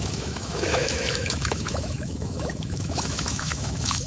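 Water sloshing and trickling as someone wades through shallow swamp water among branches, with scattered cracks of twigs and brush. There is one sharper snap a little past four seconds in.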